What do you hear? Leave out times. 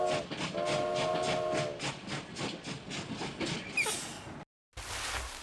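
Toy steam train's recorded engine sound.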